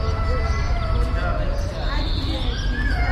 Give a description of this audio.
Schinkestr., playground afternoon ambience, (Sony PCM D50, Primo EM172)